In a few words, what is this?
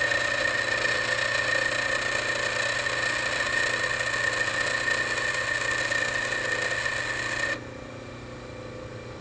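bench grinder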